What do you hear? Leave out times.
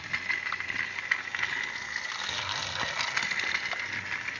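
Battery-powered Trackmaster Thomas toy engine running along plastic track: a steady high motor and gear whir with a fine clatter of small clicks.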